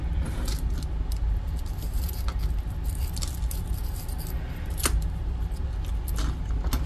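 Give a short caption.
Metal costume jewelry clinking and jangling as pieces are handled and sorted, with scattered light clicks over a low steady hum.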